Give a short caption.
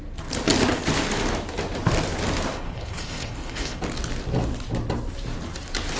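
Irregular rustling and crinkling with scattered sharp clicks and knocks.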